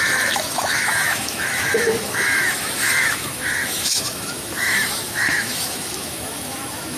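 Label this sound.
bird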